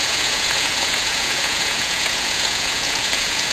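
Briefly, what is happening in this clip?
Sliced sirloin steak sizzling steadily in a frying pan.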